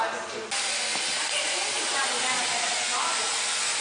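Steady hiss of background noise that starts suddenly about a second in, with faint distant voices.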